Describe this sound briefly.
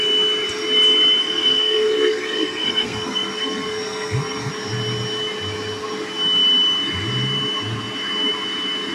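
Bissell SpotClean portable carpet cleaner's motor switching on and spinning up to a steady high whine, its suction running as the hand tool is worked over a carpeted stair.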